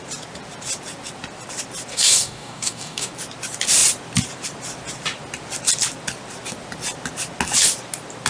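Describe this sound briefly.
Foam sponge dabbing ink onto a paper doily: irregular light pats and paper rustles.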